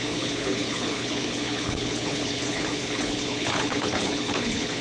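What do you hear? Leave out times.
Steady running, trickling water of a saltwater reef aquarium's circulation, over a low, even pump hum.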